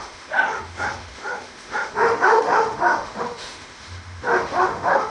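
Puppies vocalizing in several quick clusters of short, pitched calls.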